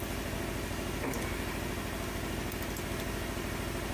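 A machine runs steadily in the background, a low hum with a fast, even pulse. About a second in, a wrench clinks once against a steel brake line union fitting.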